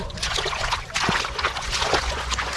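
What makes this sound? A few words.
mud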